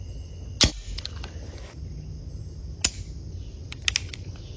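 A single pistol shot from a French Model 1935A in 7.65 French Long, a little under a second in. It is followed by a few much fainter short clicks: one about three seconds in and a quick pair about a second later.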